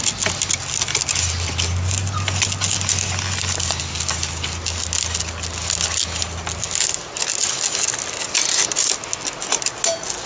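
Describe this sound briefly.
Scattered small clicks and light rattles of a headlight bulb and its wire spring locking clip being worked into a plastic headlight housing by hand.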